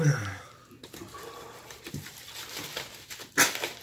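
A man gives a short groan falling in pitch just after the start, and about three and a half seconds in a sharp, loud burst of breath: reactions to the burn of a super-hot pepper chip.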